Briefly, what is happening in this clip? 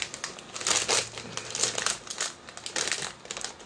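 Plastic-foil potato chip bag crinkling as it is handled and turned over, in a string of irregular crackles.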